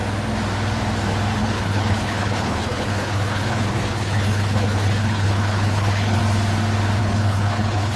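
A fan running: a steady low hum over an even rushing noise.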